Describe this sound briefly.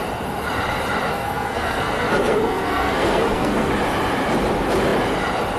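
Railway level-crossing warning bell ringing repeatedly.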